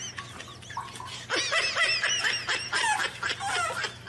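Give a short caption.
A person laughing in two runs of quick, repeated pitched sounds.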